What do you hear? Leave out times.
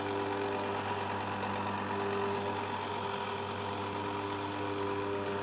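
Small electric motor of a spoon-stirring kinetic sculpture, switched on by push-button.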